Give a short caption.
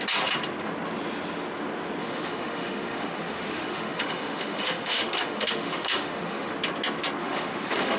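A wrench tightening the nut and bolt on a steel sunshade mounting bracket, with scattered metallic clicks and clinks in short clusters over a steady background noise.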